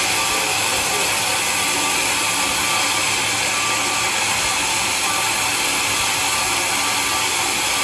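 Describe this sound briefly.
Vertical band sawmill running, its blade cutting lengthwise through a mahogany log with a steady, even noise.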